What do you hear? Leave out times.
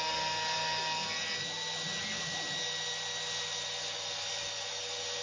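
CNC gantry router's spindle milling aluminium, a steady whine of several tones over the cutting noise, with fainter tones that slide up and down as the cutter follows a circular path.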